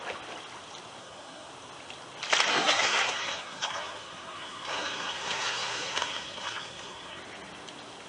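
Water splashing as a sea kayak capsizes in a pool, followed about two seconds later by a longer wash of water as the paddler sweeps the Greenland paddle and rolls the boat back upright.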